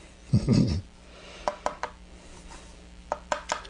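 A cough and short laugh, then a few light, sharp clicks in two small clusters as a paintbrush taps against the plastic watercolour palette while picking up paint from the wells.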